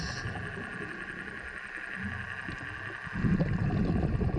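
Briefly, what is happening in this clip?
Scuba regulator breathing underwater.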